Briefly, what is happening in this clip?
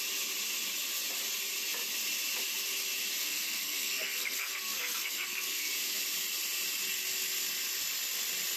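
Vertical band saw ripping a log lengthwise: a steady, loud, hissing machine noise of the running blade cutting through wood.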